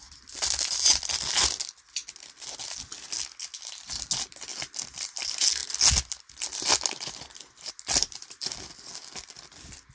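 A trading-card booster pack's wrapper being torn open and crinkled by hand, with the loudest tearing about half a second in and irregular crinkling after it that fades near the end.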